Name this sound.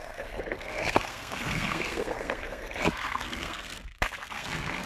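water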